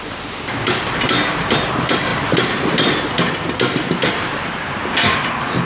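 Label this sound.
metal clatter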